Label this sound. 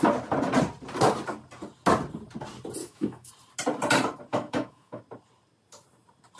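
furniture assembly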